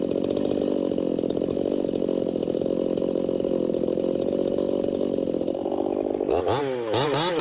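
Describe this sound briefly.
Brisco-built Echo CS-4910 two-stroke chainsaw cutting through a log under load, its pitch wavering as the chain bites.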